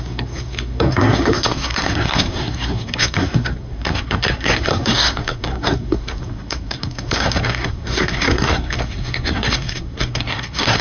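Paper banknotes and clear plastic binder envelopes rustling and crinkling as cash is handled in an A6 ring binder, in many short, irregular rustles and light clicks.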